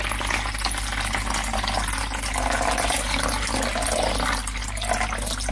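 Fresh water poured in a steady stream from a jug into a large plastic bowl, splashing against the bottom as the bowl fills; the pour stops abruptly at the very end.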